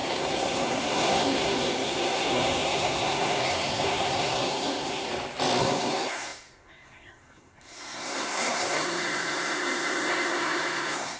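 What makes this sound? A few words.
drill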